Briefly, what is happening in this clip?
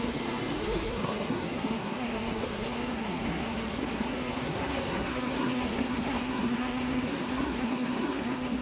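Madrid Metro series 2000A electric train pulling out of the station, with a steady motor hum and wheel noise on the rails.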